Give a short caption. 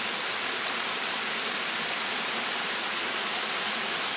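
A waterfall's water rushing and splashing over rocks.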